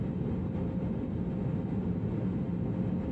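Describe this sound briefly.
Cabin noise of an Airbus A320neo in flight: the engines and airflow make a loud, steady rumble with a constant low hum, unchanging throughout.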